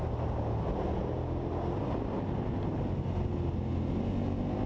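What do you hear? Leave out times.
KTM V-twin motorcycle engine running on the road, its pitch rising and falling with throttle and gear changes, under steady wind rush on the microphone.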